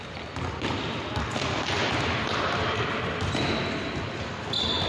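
Ball bouncing and thudding on a hard court floor during a youth team game, over a mix of players' calls and spectators' voices.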